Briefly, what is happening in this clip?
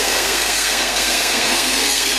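Two electric RC drift cars running in tandem: a steady, even hiss of high-revving motors and hard tyres sliding on the smooth track.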